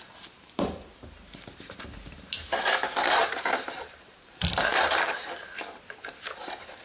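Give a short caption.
Stiff cardstock rustling and scraping as paper panels are handled and pressed into place.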